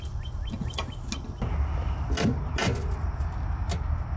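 Click-type torque wrench on a mower blade bolt clicking as it reaches its set 35 foot-pounds, which signals that the correct torque has been reached. There are two sharp clicks about half a second apart near the middle, over a steady low rumble.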